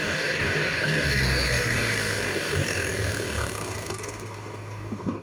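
Diesel tractor engine running steadily, growing fainter over the last two seconds.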